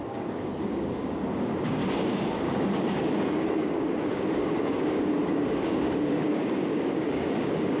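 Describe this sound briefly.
Madrid Metro series 8400 electric train arriving at the platform.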